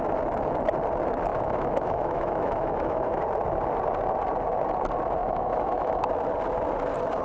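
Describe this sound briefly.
Steady rumble and hiss of wind and road noise on a camera riding on a moving bicycle, with a steady whine that drifts slightly in pitch.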